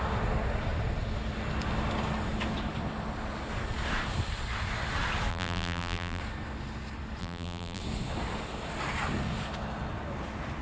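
A fire engine's motor and pump run steadily, giving a low rumble with a constant hum. A few short hissing rushes sit over it about three and a half, five and a half and eight and a half seconds in.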